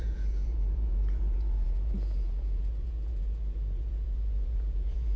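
Steady low rumble inside the passenger saloon of a Class 390 Pendolino train.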